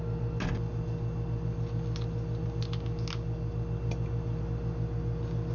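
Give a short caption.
Steady low hum of commercial kitchen equipment, with scattered sharp clicks and taps from a knife cutting vegetables and knocking a plastic cutting board.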